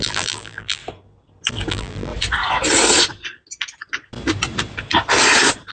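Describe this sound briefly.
Close-miked eating sounds: repeated slurps of noodles from broth and wet chewing, in short bursts with brief pauses between them.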